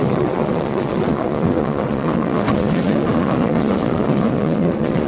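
Inside an SMRT C751B metro train running at speed: a steady rumble of running noise with the wheels clattering on the track, the clicks coming thickest in the middle.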